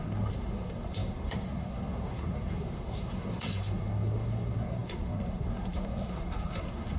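Scattered metallic clicks and clinks of hand tools and parts as the exhaust is worked off a Rotax 582 two-stroke engine, the sharpest clink about halfway through, over a low steady hum.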